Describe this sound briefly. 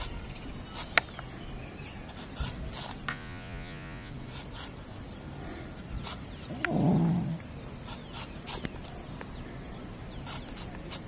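Steady high-pitched chirring of insects, likely crickets.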